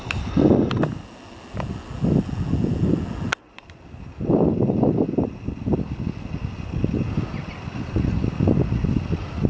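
Wind buffeting the camera microphone in uneven, low rumbling gusts. The sound breaks off abruptly twice, about three and a half seconds in and shortly before the end.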